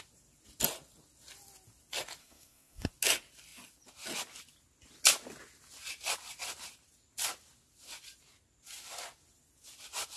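A tool scraping through wet cement mortar in short, irregular strokes, roughly one a second, with a dull knock about two and a half seconds in.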